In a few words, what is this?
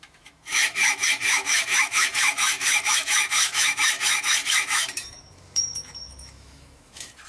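hacksaw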